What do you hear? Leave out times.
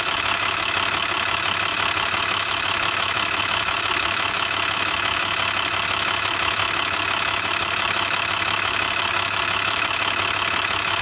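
Navistar MaxxForce DT inline-six diesel engine running steadily at low idle, loud and heard close up through the open engine cover.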